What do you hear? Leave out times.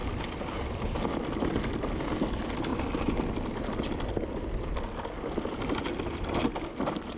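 Electric mountain bike descending a dirt forest trail: wind buffeting the camera microphone over the tyres rolling on dirt, with a dense patter of small knocks and rattles from stones, roots and the bike.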